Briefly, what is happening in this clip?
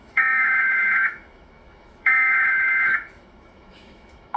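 Emergency Alert System tones playing from a television: the tail of one SAME header data burst.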